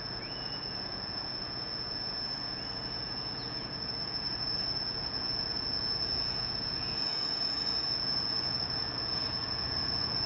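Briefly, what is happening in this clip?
Class 66 diesel-electric locomotive, with its EMD two-stroke V12, approaching at the head of a loaded coal train, its engine and running noise growing steadily louder. A steady high-pitched whine runs through it all.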